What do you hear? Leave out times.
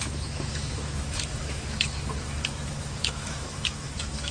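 Eating sounds: irregular small clicks and taps of chopsticks against ceramic bowls and chewing of noodles and fried chicken, over a steady low hum.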